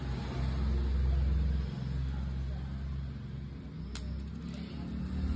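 A steady low rumble, loudest about a half to one and a half seconds in and easing after, with one sharp click about three and a half seconds in as drag parts are fitted back onto a baitcasting reel's handle shaft.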